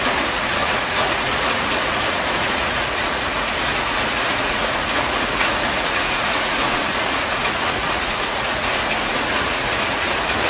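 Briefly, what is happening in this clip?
Steady rain falling on a corrugated tin roof, an even hiss of drops with rainwater running off the roof edge.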